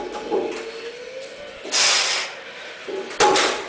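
A loaded 150 kg barbell, rigged with resistance bands, knocks down onto the floor between deadlift reps, twice, about three and a half seconds apart, each with a brief metallic ring. Between the two there is a sharp, hissing exhale lasting about half a second.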